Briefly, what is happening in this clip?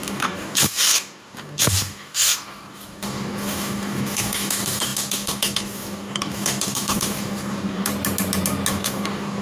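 Metal tools clinking, tapping and knocking against metal parts, with a quick run of even clicks and stretches of hissing scraping, over a steady hum.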